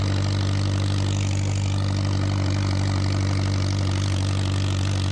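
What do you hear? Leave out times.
McCormick-Deering Super M tractor's four-cylinder gasoline engine running at a steady pace while travelling in road gear, heard close up from the driver's seat.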